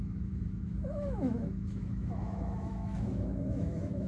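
Newborn puppies whining: a short whimper that falls sharply in pitch about a second in, then a longer, steadier whine, over a constant low hum.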